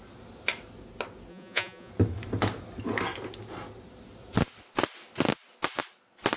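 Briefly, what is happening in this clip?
Electric mosquito swatter's charged mesh arcing to a screwdriver tip.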